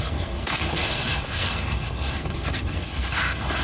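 A hand pressing and rubbing a paper sticker flat onto a planner page: soft scuffing of skin on paper, with one sharp click under a second in.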